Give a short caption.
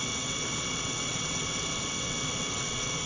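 Small motor-driven gear pump running steadily as it circulates water: an even hum with several steady high whining tones over a faint hiss.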